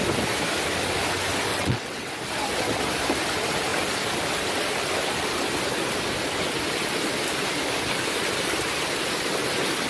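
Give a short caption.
Loud, steady rush of a heavy storm downpour driven by strong wind.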